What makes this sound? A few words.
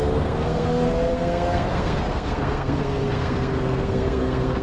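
motorcycle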